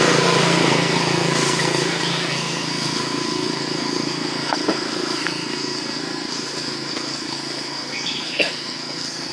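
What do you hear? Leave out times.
Insects droning steadily at one high pitch over outdoor background noise.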